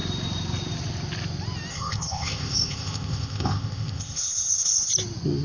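Baby long-tailed macaque giving shrill, high-pitched squealing calls: a few short gliding cries about one and a half seconds in, then one long high squeal a little past the middle, followed by a shorter, lower rising cry.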